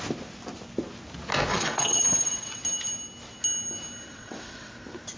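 A door knocking open about one and a half seconds in, and a small door bell jingling and ringing on for about two and a half seconds, struck again partway through.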